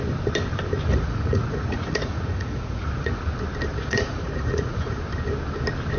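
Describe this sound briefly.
Light metallic clicks and ticks at irregular intervals from a hook pick and tension wrench working the pins of a five-pin brass pin-tumbler lock cylinder during single-pin picking.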